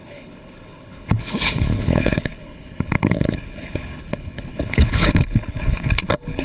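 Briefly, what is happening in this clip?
Handling noise on a GoPro Hero2: irregular knocks, scrapes and rubbing as gloved hands fumble the camera against a ski jacket.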